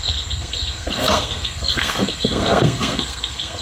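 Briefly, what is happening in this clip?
Birds chirping over quiet rural background.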